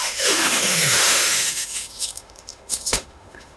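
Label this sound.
masking tape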